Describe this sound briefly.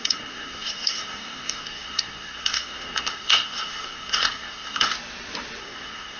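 Hands handling wires and a plastic-mounted circuit board: scattered small clicks and rustles, with a few sharper clicks standing out.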